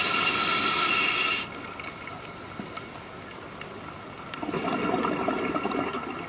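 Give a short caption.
Scuba regulator breathing heard underwater.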